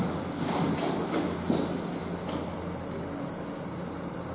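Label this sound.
cricket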